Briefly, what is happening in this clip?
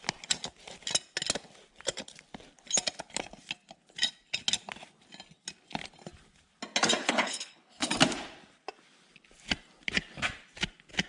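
Farrier's shoe pullers prying a steel horseshoe off a horse's hoof: repeated metallic clicks, clinks and knocks as the nails are drawn and the shoe worked loose.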